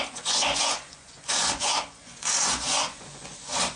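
Kitchen knife slicing an onion into thin half-rings on a wooden cutting board: about six short, separate slicing strokes with pauses between them, each ending against the board.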